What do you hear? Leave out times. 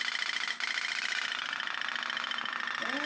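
Candle-powered tin pop-pop boat running in bathtub water, its steam boiler giving a fast, steady stream of pops like a tiny engine.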